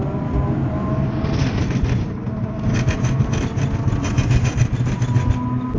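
Ride noise inside a moving vehicle: a steady low engine drone with road noise, and fast rattling between about one and a half and five and a half seconds in.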